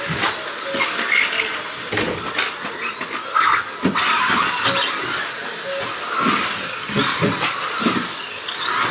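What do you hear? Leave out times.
Several 2WD electric R/C buggies racing. Their motors and gears whine high, rising and falling as they accelerate and slow, with frequent sharp knocks and clacks throughout.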